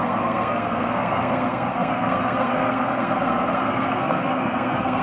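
Heavy-haul semi tractor's diesel engine running steadily as the truck pulls a multi-axle oversize-load trailer slowly past, a low drone that holds a constant pitch.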